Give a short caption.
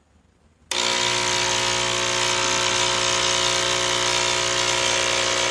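Belmoca capsule coffee machine brewing a double espresso.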